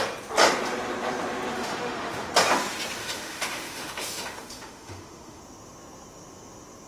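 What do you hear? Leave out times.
Plaid scarf fabric being handled.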